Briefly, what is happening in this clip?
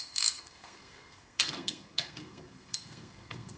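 Metal parts of a power steering pump bracket clinking and knocking as it is fitted by hand to the engine.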